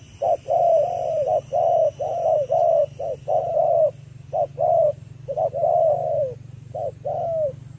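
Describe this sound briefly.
Spotted doves cooing over and over, short rounded coos in quick runs with brief gaps between runs.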